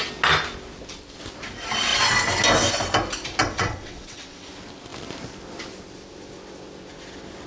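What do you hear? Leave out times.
Kitchen handling sounds.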